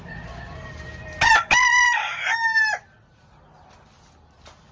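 Gamecock rooster crowing once, about one and a half seconds in, in a call lasting roughly a second and a half.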